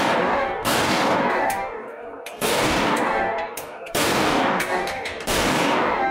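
FEG AMD-65 rifle in 7.62×39 fired one shot at a time, a loud report about every one and a half seconds, six in all. Each shot rings on in the small range room before the next.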